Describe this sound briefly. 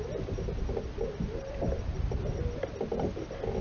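Low, uneven rumble of water and wind around a small boat, with a faint wavering hum and scattered light knocks.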